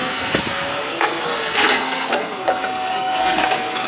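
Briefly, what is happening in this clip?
Forklift lowering a heavy bandsaw to the ground with whining, squeaking tones and a few clicks.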